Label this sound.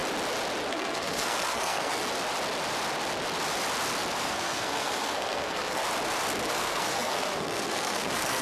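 wind noise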